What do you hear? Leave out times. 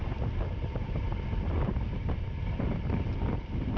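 Steady loud rumble of a vehicle under way, with wind buffeting the microphone.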